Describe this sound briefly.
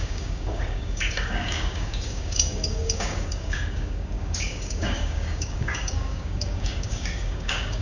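A person eating by hand, close to the microphone: chewing and lip-smacking on grilled chicken and biryani rice, with many short wet clicks and smacks over a steady low hum.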